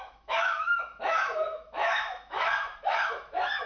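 Norwegian Elkhound crying in a rapid, steady run of short barking yelps, about seven in four seconds, many sliding down in pitch at the end. It is protesting at being shut in its kennel to sleep.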